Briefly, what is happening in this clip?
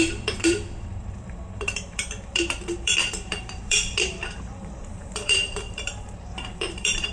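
A metal spoon clinking and scraping against the inside of a glass pasta-sauce jar as thick sauce is scooped out, in irregular clusters of sharp clinks.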